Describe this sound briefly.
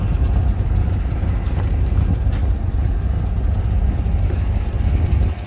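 Vehicle moving slowly along a street: a steady low rumble of engine and tyres that rises and falls a little throughout.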